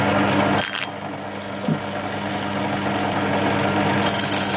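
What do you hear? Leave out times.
Flexible-drive sanding drum running off a pillar drill, with a steady motor hum.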